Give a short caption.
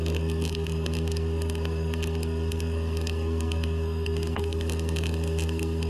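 Cessna 172's engine droning steadily in flight, heard low and hissy as on the cockpit audio feed.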